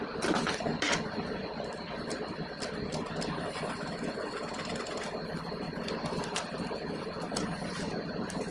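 Scattered small metallic clicks and taps from handling a chrome metal flashlight tube and working a thin pick at its switch; one sharp click just under a second in is the loudest, the rest are sparse light ticks.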